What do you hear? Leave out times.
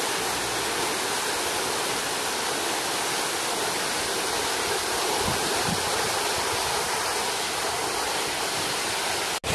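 Waterfall: a steady rush of falling water splashing into its pool.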